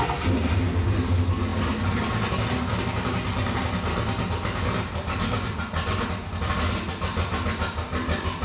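Twin-turbo LS V8 with a BTR Stage 3 turbo cam idling steadily with a choppy firing pulse, freshly started after its Gen 3 to Gen 4 swap.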